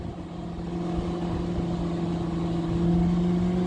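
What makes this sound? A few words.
motorcycle engine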